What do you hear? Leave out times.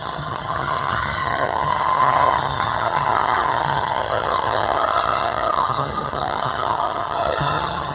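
Volleyball rally sounds in a large gym.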